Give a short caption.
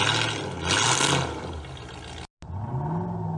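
Off-road 4x4 engine revved hard.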